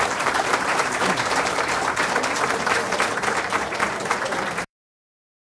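Audience applauding at the close of a lecture. The clapping cuts off suddenly near the end.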